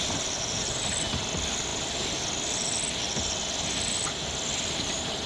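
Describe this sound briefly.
Evening bush ambience of crickets and other insects chirping steadily.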